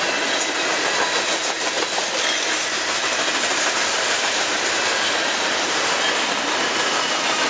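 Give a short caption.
Freight train cars (covered hoppers, tank cars, boxcars and flatcars) rolling steadily past on the track: the constant rumble of steel wheels on rail with clickety-clack over the rail joints and a few brief high wheel squeals.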